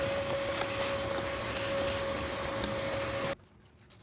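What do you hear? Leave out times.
Vacuum cleaner running with a steady whine as its hose nozzle sucks dirt off a bare car floor pan.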